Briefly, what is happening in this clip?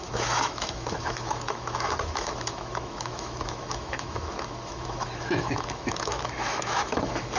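Cardboard trading-card box (Upper Deck Ultimate hockey) being handled and opened by gloved hands: scattered clicks, taps and short scrapes of cardboard, over a steady low hum.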